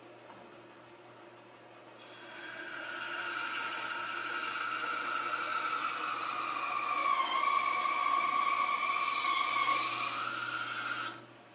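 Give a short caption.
A 14-inch cast iron bandsaw runs with a steady hum.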